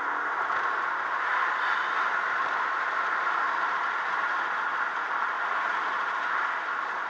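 Steady driving noise of a moving car, an even hiss of road and tyre noise heard from inside the cabin.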